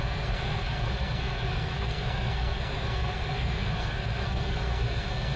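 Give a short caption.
Steady flight-deck noise of an Airbus A321 descending on approach: an even low rumble with a constant hiss of airflow and engines over it.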